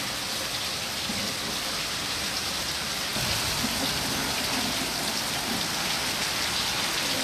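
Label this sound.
rain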